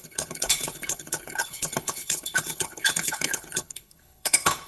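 A metal fork beating egg yolks in a small glass bowl, with rapid clinking strokes against the glass. The beating stops about four seconds in, and two sharp knocks follow shortly after.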